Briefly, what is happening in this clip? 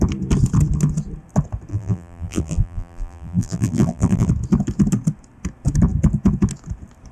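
Computer keyboard being typed on in quick runs of keystrokes, with short pauses between words.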